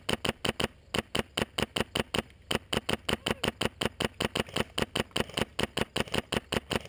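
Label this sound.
airsoft gun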